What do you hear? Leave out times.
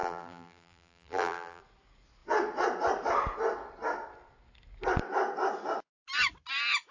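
A dog vocalizing in four long, drawn-out bursts.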